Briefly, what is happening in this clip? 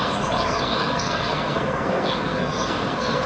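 Small songbirds chirping and singing in quick, scattered notes over a steady background hum of traffic.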